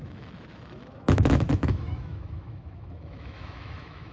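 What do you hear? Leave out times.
Aerial fireworks display.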